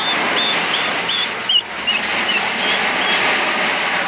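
Excavator at work demolishing corrugated iron shacks, a steady dense clatter and rumble of machinery and metal. Over it runs a string of short high squeaks, about three a second, which stop late on.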